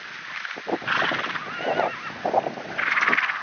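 A wild mustang whinnies once, a short wavering call about one and a half seconds in, among rustling and soft thumps close to the microphone.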